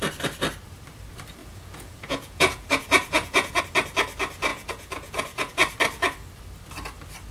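Alcohol-soaked cotton swab scrubbed quickly back and forth over the plastic shell of an Athearn model locomotive, about four strokes a second, stripping off the factory decals. The scrubbing stops for a moment about half a second in, then resumes and trails off fainter near the end.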